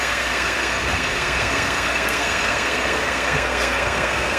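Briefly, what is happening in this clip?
JR DE10 diesel-hydraulic locomotive running at low speed through a station yard.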